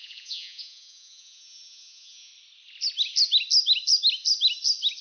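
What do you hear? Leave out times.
Songbirds chirping and trilling: quick high trills.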